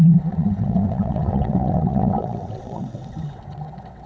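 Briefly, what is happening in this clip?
Scuba breathing underwater.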